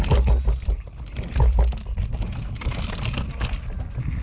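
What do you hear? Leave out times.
Mountain bike descending a rough, rooty dirt trail, heard from a rider-mounted action camera. The tyres run over dirt and roots while the bike rattles and knocks on each bump, over a constant rumble of rushing air on the microphone.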